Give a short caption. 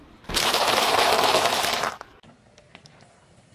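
A car tyre rolling slowly over asphalt and crushing things beneath it: scattered cracks and crackles.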